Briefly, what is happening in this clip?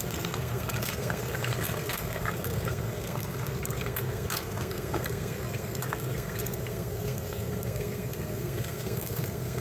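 Pieces of egg-and-potato-starch-coated chicken thigh deep-frying in hot oil: a steady, busy sizzle and bubbling with many small crackles and pops.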